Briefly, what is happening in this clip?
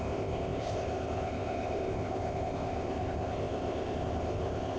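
High-flame gas wok burner rushing steadily while an egg omelette fries in oil in the wok. A few sharp clicks of cooking utensils against the wok break through.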